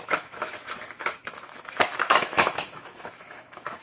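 Cardboard and plastic packaging of a Funko Dorbz vinyl figure crackling and rustling as the box is opened and the figure pulled out. It makes a quick run of snaps and crinkles, loudest about two seconds in.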